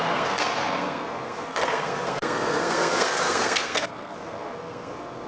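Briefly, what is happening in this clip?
Skateboard wheels rolling on concrete in long rushing stretches, broken several times by sharp clacks of the board hitting the ground.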